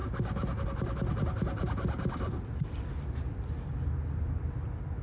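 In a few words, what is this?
repair tool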